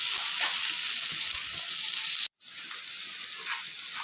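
Chopped shallots, garlic, ginger and chilies sizzling in hot oil in a non-stick pan, stirred and scraped with a spatula while they fry to about three-quarters browned. The sound drops out for a moment about two and a half seconds in and comes back slightly quieter.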